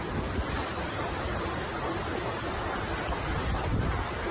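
Heavy rain pouring down in a storm, a steady rushing hiss, with low rumbles of wind buffeting the microphone.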